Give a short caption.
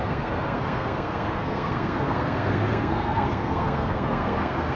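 Steady distant rumble of a Boeing 747-400 freighter's four jet engines at taxi power, mixed with a constant outdoor traffic hiss.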